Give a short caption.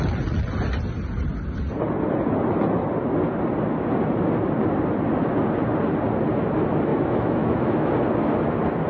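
A few sharp clicks over a dull background.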